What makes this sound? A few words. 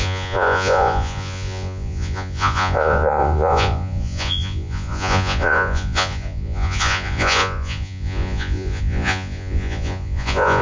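dog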